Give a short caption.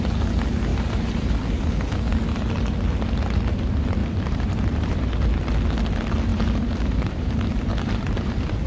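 Heavy rain falling steadily on a city street, with a steady low hum and rumble underneath.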